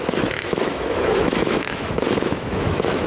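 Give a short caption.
Consumer firework cakes (Great Northern Fireworks 'Extreme', a mine-to-burst style) firing in quick succession.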